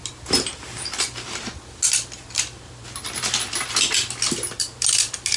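Light metallic clinking and jingling: a dozen or so short, sharp clinks at uneven intervals, like small metal objects knocking together, over a low steady hum.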